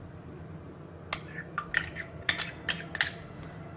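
A steel spoon clinking against a glass bowl, about six quick taps in a cluster and one more near the end, as thick hung curd is knocked off the spoon into the bowl.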